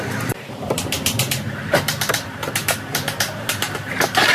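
Pine bed slats knocking against one another and against the wooden bed frame as they are set in place, an irregular quick run of wooden clicks and taps, with a longer, rougher knock near the end.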